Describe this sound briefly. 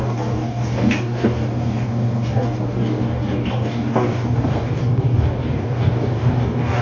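Otis traction elevator car running up several floors, heard from inside the cab: a steady low hum with scattered clicks and knocks.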